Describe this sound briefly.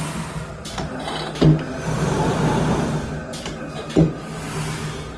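Computerized mat cutter cutting a mat board.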